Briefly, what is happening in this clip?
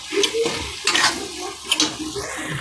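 Thick oyster-sauce gravy bubbling in a pan over the heat, with irregular low blips.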